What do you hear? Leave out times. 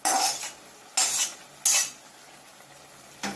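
A steel plate clanking against a kadai: about five sharp metal knocks, each ringing briefly, as cut okra is knocked off the plate into the pan.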